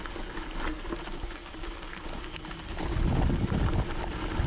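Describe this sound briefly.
Wind buffeting the microphone over the running noise of a mountain bike on a gravel forest road, with a low rumble that rises and falls.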